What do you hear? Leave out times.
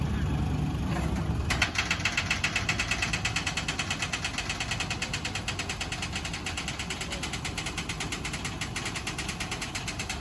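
Flatbed tow truck running while its hydraulic bed tilts down.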